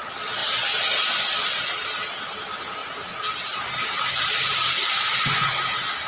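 Battered nendran banana slices sizzling as they are dropped into hot oil for deep-frying. The frying hiss swells about half a second in and surges again suddenly about three and a half seconds in, as another piece goes into the oil.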